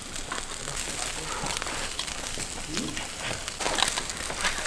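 Lamb pieces sizzling on a wire grill over charcoal, with scattered crackles and pops from the grill and coals.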